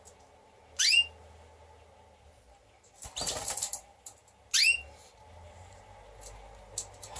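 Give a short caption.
Domestic canaries moving about in wire breeding cages: light taps, rustles and wing flutters as they hop between perches and bars.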